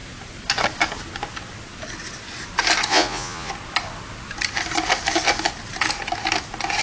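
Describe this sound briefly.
Clear plastic parts bag crinkling in long stretches as it is handled and opened.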